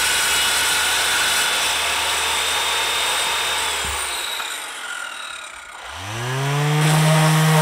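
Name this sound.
circular saw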